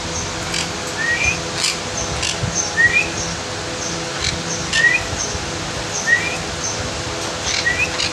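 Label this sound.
parrot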